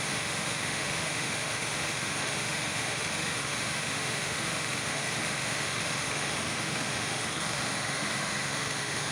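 1969 cast-iron Briggs & Stratton single-cylinder petrol engine running steadily under load, belt-driving a grain auger that is moving barley.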